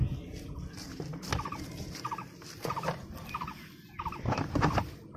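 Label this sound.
plastic bucket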